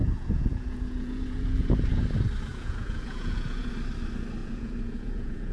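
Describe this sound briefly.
A car driving past on the street, its engine a steady low hum, with irregular low thumps.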